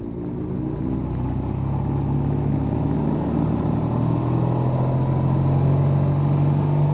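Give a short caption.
Motorcycle engine heard from the saddle as the bike is ridden along a lane.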